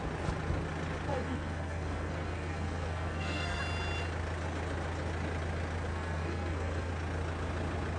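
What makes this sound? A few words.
bus engine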